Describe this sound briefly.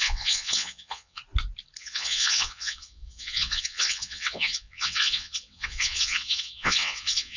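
Slime being squished and stretched close to the microphone.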